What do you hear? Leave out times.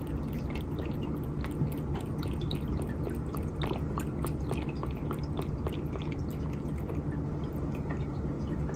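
Cat eating dry kibble from a bowl: faint, irregular crunches and clicks over a steady low hum.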